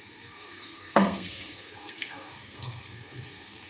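Doughnut dough frying in hot oil in a pan: a steady sizzle with small crackles, and a sudden louder sizzle about a second in as another ring of dough goes into the oil.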